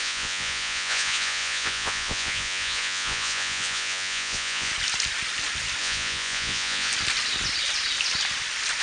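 Shallow stream running over rocks, a steady hiss of water, with scattered soft low knocks now and then.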